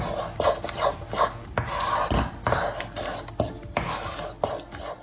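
Wooden spoon stirring thick milk pudding in a nonstick kadhai: a run of scrapes and taps against the pan at about two a second, with one louder knock a little over two seconds in.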